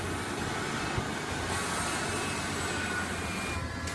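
Large Liebherr hydraulic excavator's diesel engine running steadily under load while it digs and loads a dump truck, a continuous low drone.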